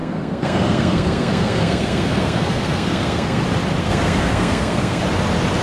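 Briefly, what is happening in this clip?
Steady rush of creek water tumbling over rocks and cascades, an even hiss with no separate splashes.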